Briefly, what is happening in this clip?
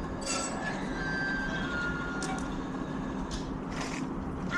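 A crow cawing in two bouts of about five caws each.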